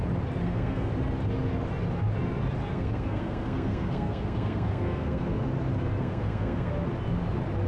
There are lots of boats on Rasinovo waterfront. Once in the evening I walked around and one boat just sailed away. It was like a movie scene. The boat band started to play, it was already past the sunset and one of the last warm days. The boat was almost empty. Just a few bored men in suits, the wind in their hair. The moment just before the boat blare is magic.
18 September 2009